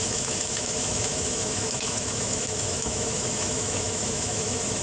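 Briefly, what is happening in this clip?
Chopped onion, ginger and garlic sizzling gently in a nonstick frying pan, stirred with a silicone spatula that gives a few light clicks against the pan. The aromatics are being sautéed until they brown and start to caramelize.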